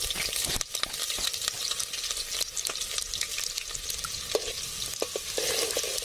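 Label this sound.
frying food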